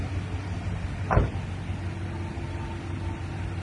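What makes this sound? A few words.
pickup truck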